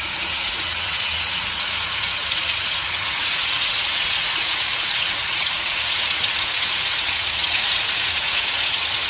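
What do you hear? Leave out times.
Marinated chicken pieces deep-frying in hot oil in a kadai.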